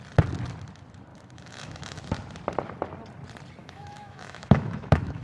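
Aerial firework shells bursting: a sharp boom about half a second in, another near the middle, and two close together near the end, with a few lighter pops in between.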